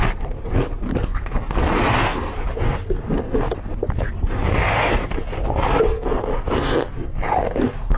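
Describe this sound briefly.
Close-up biting and chewing of soft, powdery freezer frost: repeated crunches as chunks are bitten off a slab and ground between the teeth.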